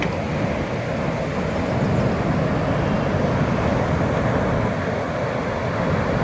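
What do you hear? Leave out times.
High, muddy river water rushing through and over the gates of a concrete diversion dam, swollen after a day of heavy rain: a steady, even rush of white water.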